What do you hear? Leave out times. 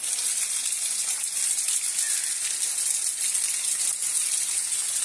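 Heavy rain falling steadily on leaves and grass as an even hiss.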